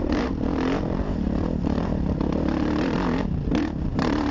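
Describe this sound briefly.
Kawasaki KX450F dirt bike's single-cylinder four-stroke engine running under throttle, its pitch rising and falling.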